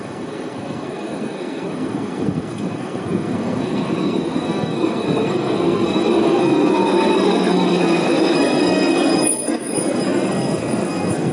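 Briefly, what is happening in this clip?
Alstom Citadis 302 light rail tram pulling into a platform: its running noise grows louder as it draws alongside, with thin high steady tones over it and a falling whine as it slows.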